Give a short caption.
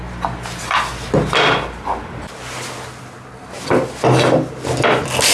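Wooden knocks and clatter as a small wooden case is handled on a workbench.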